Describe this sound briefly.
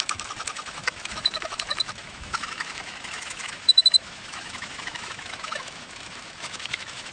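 A hand file rasping back and forth across an aluminum piece clamped in a bench vise, in quick repeated strokes.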